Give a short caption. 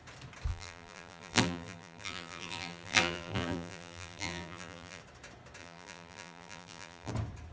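Oven door, wire rack and metal muffin tin being handled: a string of scattered sharp clanks and knocks, a few of them much louder than the rest, as the tin goes into and comes out of the oven.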